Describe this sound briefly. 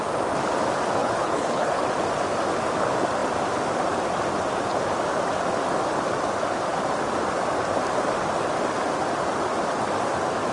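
Flowing river water, a steady even rush with no distinct splashes.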